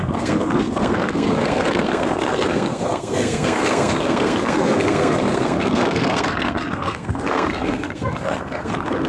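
Steady rushing noise of the Uttar Sampark Kranti Express passenger train running at speed, with the rumble of its coaches on the track and wind buffeting the microphone at the open coach door.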